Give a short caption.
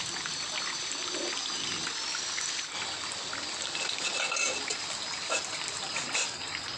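Near-quiet outdoor background with scattered light clicks and knocks from tools and parts being handled in a wooden canoe hull.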